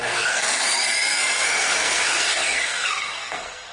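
DeWalt DWS780 sliding compound miter saw starting with a rising whine and cutting straight down through a baseboard held on edge, then winding down with a falling whine that fades out near the end. A single knock about three and a half seconds in.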